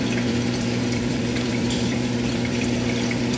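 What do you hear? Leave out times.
Steady hum of an aquarium pump with water trickling.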